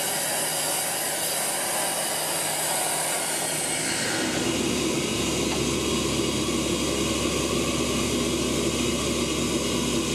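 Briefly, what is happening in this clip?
Sandblasting rig running steadily, a loud hiss over a steady machine drone, as the abrasive blast cuts names into the memorial's marble through a stencil.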